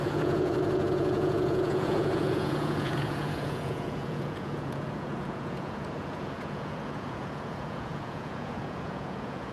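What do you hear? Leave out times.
The supercharged 4.2-litre V8 of a 2006 Range Rover idling quietly at the rear and exhaust, a low steady hum mixed with outdoor traffic noise.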